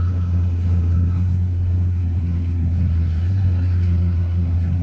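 A car engine running with a loud, steady low rumble, plus a faint thin high whine that comes and goes.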